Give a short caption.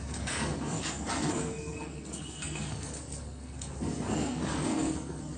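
Rotary pipe-bending machine bending a steel tube around its die: metal-on-metal scraping and clanking over a steady low hum.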